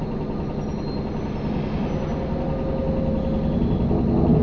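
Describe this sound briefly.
Isuzu Erga non-step city bus (2TG-LV290Q3) heard from on board.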